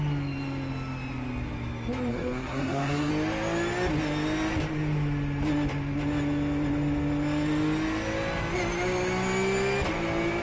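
Porsche 911 GT3 Cup car's flat-six engine heard from inside the cockpit. It slows with falling pitch as the car brakes into a corner, then pulls hard through third gear with a steadily rising pitch. An upshift near the end drops the pitch suddenly.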